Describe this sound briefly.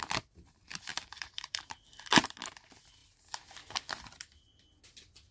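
A trading-card pack's wrapper is torn open and crinkled by hand.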